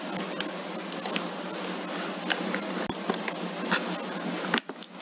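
Scattered computer mouse and keyboard clicks over a steady background hiss.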